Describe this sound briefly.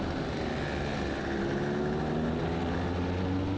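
Go-kart engine running hard.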